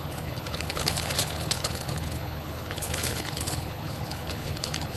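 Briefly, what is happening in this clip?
Small plastic zip bag crinkling and glass beads clicking together as the last beads are shaken out of the bag into a palm, in irregular clusters of little clicks over a steady low hum.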